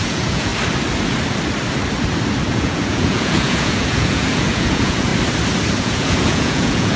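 Small sea waves breaking and washing up a beach, a steady surf hiss that swells a little in the middle.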